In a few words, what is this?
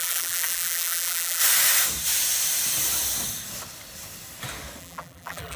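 steam locomotive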